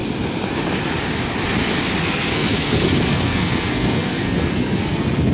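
Ocean surf breaking and washing up a sandy beach in a continuous roar, swelling briefly around the middle. Wind rumbles on the microphone underneath.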